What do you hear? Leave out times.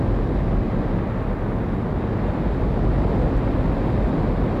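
A steady, dense rush of wind buffeting the onboard camera's microphone, mixed with the electric motor and propeller of an E-flite Air Tractor RC plane in flight.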